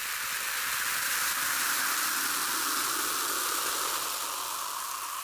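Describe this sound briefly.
Carbonated soda fizzing after being poured.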